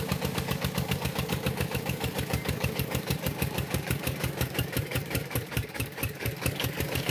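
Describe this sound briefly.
Single-cylinder diesel engine of a two-wheel tractor hauling a heavily loaded trailer uphill, chugging with a fast, even beat under load.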